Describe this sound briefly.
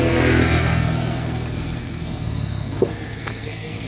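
A motor vehicle passes on the road.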